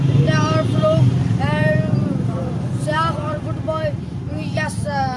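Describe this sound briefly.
A boy's voice, loud and close, over a steady low rumble of a vehicle engine running nearby.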